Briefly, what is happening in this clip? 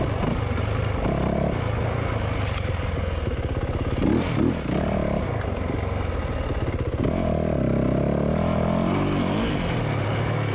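Yamaha YZ450F dirt bike's single-cylinder four-stroke engine running hard as the bike is ridden, its pitch rising and falling over and over as the throttle is opened and closed.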